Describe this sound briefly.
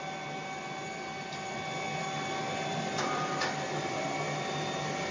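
Overhead crane's electric hoist running with a steady whine of several constant tones, growing slightly louder as it carries a large log, with a few faint clicks.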